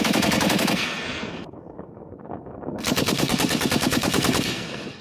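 Belt-fed machine gun firing two long bursts of automatic fire, about two seconds apart. Each burst trails off in an echo across the range.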